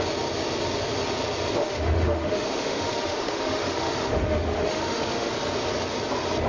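Haas SL-10 CNC lathe drilling into a spinning composite-wood rod with a twist drill: a steady rough cutting noise over the machine's hum. The cutting noise breaks off briefly about every two and a half seconds as the drill pecks in and out of the hole.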